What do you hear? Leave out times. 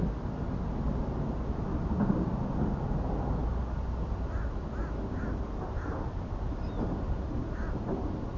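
Steady low rumble of wind on the camera microphone.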